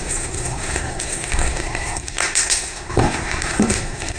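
Taped plastic bubble wrap crinkling and crackling as hands pull it off a cardboard box, with a cluster of sharper crackles about halfway through and a few more near the end.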